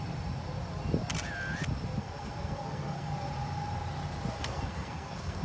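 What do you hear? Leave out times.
Outdoor background noise.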